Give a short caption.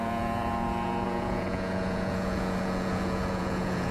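Two-stroke motorcycle engine running while riding. Its pitch climbs several times as it accelerates and falls back between the rises.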